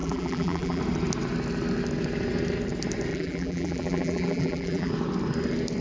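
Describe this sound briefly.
Helicopter overhead, a steady drone whose tone slowly swirls and sweeps as it circles.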